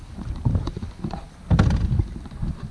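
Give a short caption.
Irregular knocks and thumps on a 2019 Bass Tracker Classic's aluminium hull and deck as a person in flip-flops steps and shifts about the boat.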